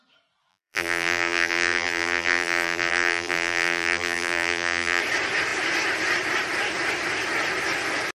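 A large flock of domestic ducks quacking all together in a dense, steady chorus. It starts about half a second in and cuts off abruptly near the end.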